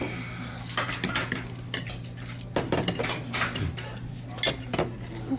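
Metal chopsticks clinking and scraping against a stainless steel pot and bowls as noodles are served out, a series of sharp clinks with the loudest about two and a half seconds in. A steady low hum runs underneath.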